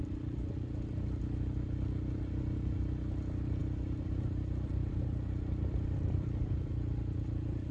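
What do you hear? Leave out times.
Small motorcycle engine running steadily at cruising speed, heard from the rider's seat, with rumble from the tyres on a dirt road.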